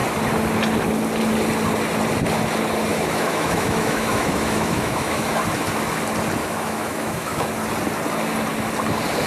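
Wind and water rushing around a sailboat under way, with a steady low boat-engine hum underneath and one sharp knock about two seconds in.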